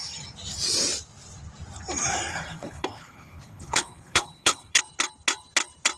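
A tool tapping lightly on a new alternator's metal housing to drive it into its mounting bracket: a quick run of about ten sharp, ringing metal taps, roughly four a second, starting about three and a half seconds in. Before the taps there is some soft rustling and scraping.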